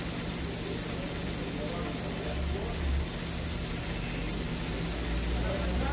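Hot-air rework station blowing, set to airflow 30, to heat and desolder a USB-C charging connector: a steady airy hiss with a faint, thin high-pitched whine over a low hum.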